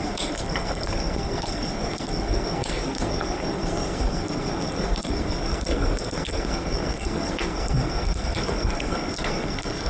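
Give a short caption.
Close-miked eating sounds of people chewing and biting into ripe mango, made up of many small irregular mouth clicks. A faint steady high whine runs underneath.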